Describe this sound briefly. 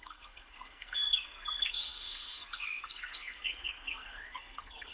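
Several birds chirping and trilling in a quick, overlapping stream of short calls, over a faint low hum.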